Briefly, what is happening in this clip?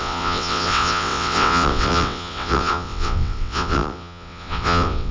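Hyundai Trago 25-tonne dump truck tipping its load: soil and rocks slide and tumble out of the raised bed with repeated crashes and rumbling. A steady high whine from the truck runs under it.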